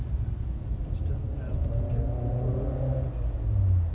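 Low, steady road rumble of a moving vehicle's engine and tyres in traffic, with a pitched engine note swelling and fading midway.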